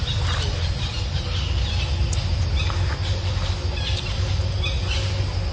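Outdoor ambience: a steady low rumble with faint, scattered short high chirps or clicks.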